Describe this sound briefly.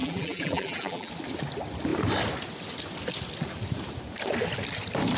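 Small rowing boat under way on a river: paddle or oar strokes and water sloshing against the hull, with light knocks.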